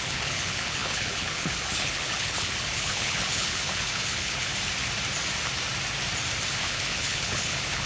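Steady rain falling on rocks and leaves, with a few single drops ticking louder now and then.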